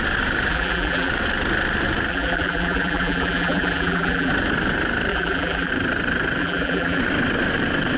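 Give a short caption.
Coastguard search-and-rescue helicopter hovering close overhead during a winching, its rotor and turbine noise loud and steady with a thin high whine running through it.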